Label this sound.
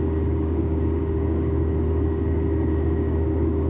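airliner cabin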